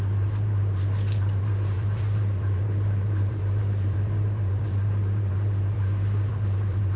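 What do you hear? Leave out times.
A steady low hum with a few faint rustles and soft knocks from clothes and a bag being handled while packing.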